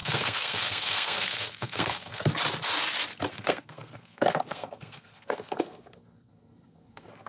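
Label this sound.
tissue paper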